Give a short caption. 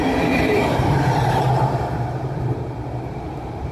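Tram passing by.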